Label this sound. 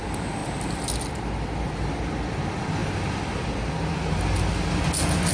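rumble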